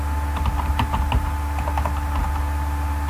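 Typing on a computer keyboard: irregular keystrokes, a few a second, over a steady low electrical hum.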